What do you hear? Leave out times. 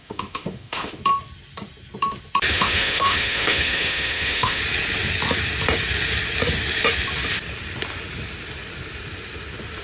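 Onion and minced meat frying in a metal pot on a stove, stirred with a spoon that clicks and scrapes against the pot.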